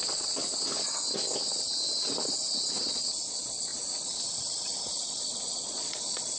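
Steady chorus of night insects in tropical forest: a continuous high-pitched shrill that holds level throughout, with a few faint soft ticks and rustles.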